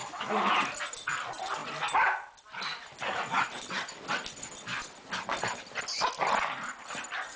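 Two terriers play-fighting, yipping and barking in short, rapid bursts, loudest a little over one and a half seconds in.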